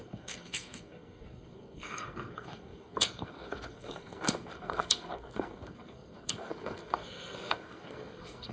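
A person biting into and chewing green Marian plums (plum mango), with sharp crunches at irregular intervals, roughly one a second.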